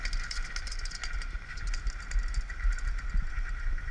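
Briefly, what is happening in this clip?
Skis sliding over groomed corduroy snow while towed up a drag lift.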